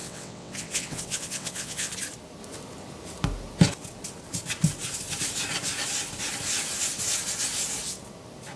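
Hands rolling soft pastry dough into balls on a floured wooden board: quick runs of rubbing strokes, with a soft thump on the board about three and a half seconds in and a lighter one a second later.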